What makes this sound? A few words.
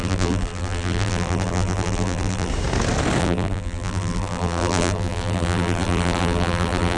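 wind noise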